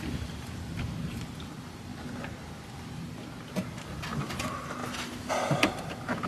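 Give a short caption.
Scattered light clicks and small knocks from a newly mounted van side step (running board) as a bare foot presses and shifts on it. The step gives a little flex under the weight.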